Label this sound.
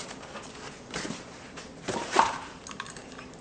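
kitchen faucet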